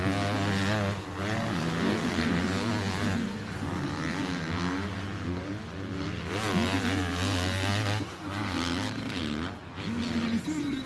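Motocross bikes racing through a corner, their engines revving up and down as the riders brake and accelerate out of the turn.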